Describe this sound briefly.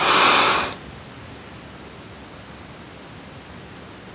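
Masking tape pulled from its roll and torn off.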